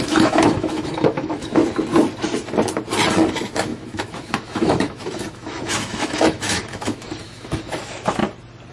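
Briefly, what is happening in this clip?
Cardboard display box and toy being handled as the toy is pushed into position: irregular rubbing, scraping and tapping.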